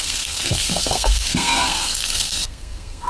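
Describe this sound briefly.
Pork belly slices and kimchi sizzling and crackling on a hot grill plate, a dense spitting crackle of rendering fat.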